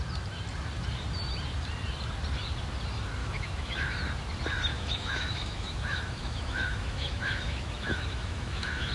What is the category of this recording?
Soundscapes > Nature